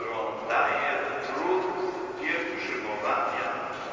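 Speech: a man talking, his voice sounding through loudspeakers in a large, reverberant church.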